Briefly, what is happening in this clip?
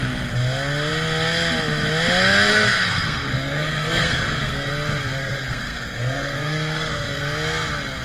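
Ski-Doo Summit snowmobile engine running under throttle.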